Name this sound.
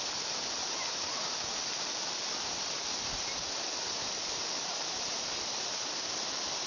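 waterfall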